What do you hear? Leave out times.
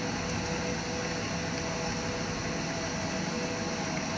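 Small electric flat-die pellet mill running under load, pressing feed mash into pellets: a steady mechanical hum from the motor, belt drive and die, with a few steady tones held throughout.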